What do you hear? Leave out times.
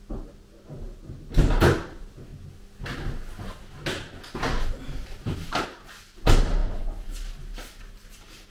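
Several bangs and knocks of someone moving about, with short echoing tails.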